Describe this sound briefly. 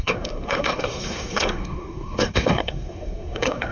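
Scattered clicks, rattles and knocks of hands setting up a battery-powered clay target thrower, working at its battery leads and its stack of clay targets.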